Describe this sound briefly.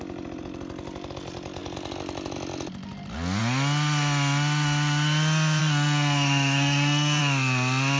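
Husqvarna 562 XP two-stroke chainsaw at idle.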